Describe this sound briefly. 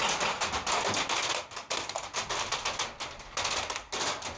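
Airsoft fire: a rapid, dense clatter of sharp clicks and taps, like BBs striking the wooden building around the player. A few scattered clicks come first.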